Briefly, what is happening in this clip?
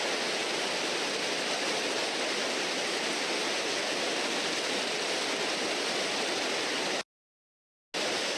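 Whitewater of a standing river wave rushing steadily and loudly, the river running high on a dam release.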